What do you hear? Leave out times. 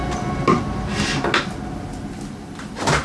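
About seven separate clunks and knocks of kitchenware being handled and set down on a countertop, as a plastic blender jar, its blade base and a banana are set out.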